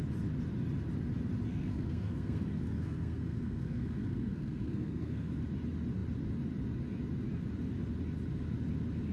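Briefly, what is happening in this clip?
Cabin noise of a Boeing 737-900ER climbing after takeoff: a steady, loud, low rumble of its CFM56-7B turbofans at climb power and the air rushing past the fuselage, with a faint steady whine above it.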